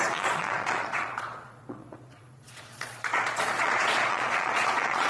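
Small audience clapping in a large room; the applause dies away about one and a half seconds in and a fresh round starts about three seconds in, as an appointment certificate is handed over.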